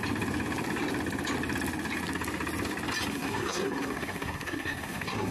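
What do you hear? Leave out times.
Powertrac Euro 50 tractor's diesel engine running steadily under load as it tows a thresher, with a few sharp knocks and rattles.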